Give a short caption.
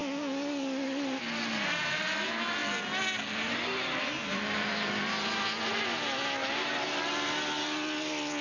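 Several autocross buggy engines racing together, revving and changing pitch repeatedly as they accelerate, shift and lift off, with tyre noise on the dirt.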